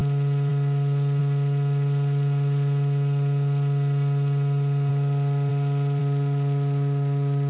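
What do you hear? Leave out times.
RC airboat's Gartt brushless electric motor spinning its air propeller, a loud steady drone.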